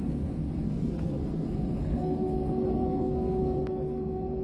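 Inside the cabin of a Boeing 737-800 taxiing: a steady low rumble from its CFM56-7B jet engines. About two seconds in, an engine whine of two steady tones comes in over the rumble.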